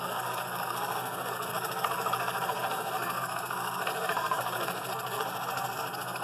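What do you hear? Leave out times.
A scroll saw running at slowed speed, its skip-tooth blade stroking up and down as it cuts a thick laminated walnut block. The sound is steady.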